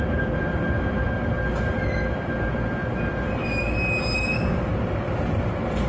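Local train running on the rails, heard from inside the passenger car: a steady rumble of wheels on track with thin whining tones, and brief high wheel squeals about halfway through.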